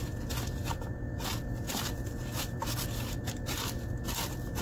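Dry breadcrumbs crunching and rustling in a plastic bowl as raw chicken tenders are coated in them, in many short, irregular scrapes.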